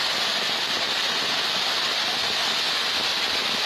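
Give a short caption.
Corn-kernel-sized hail and heavy rain pelting pavement.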